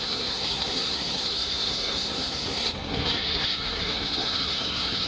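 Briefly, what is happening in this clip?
Homemade circular saw bench ripping timber boards lengthwise into rafters: a steady, loud whine of the toothed blade cutting through the wood over the running drive.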